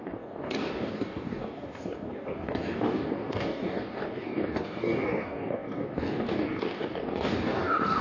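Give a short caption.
Fireworks and firecrackers going off across the city: a continuous crackle of distant bangs.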